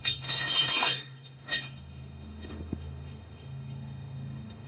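Steel mower blade being handled on concrete, clinking: a burst of ringing metallic clinks in the first second, then a few light taps, over a steady low hum.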